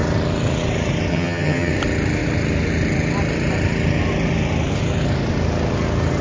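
Outdoor ambience dominated by a steady low rumble of wind on a phone microphone, with the faint voices of people around.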